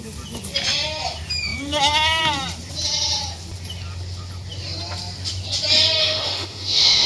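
Ganjam goats bleating, several wavering calls one after another, the longest about one and a half seconds in.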